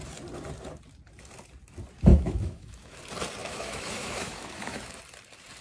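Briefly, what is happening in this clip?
Tissue paper and a clear plastic bag crinkling and rustling as they are handled and pulled apart.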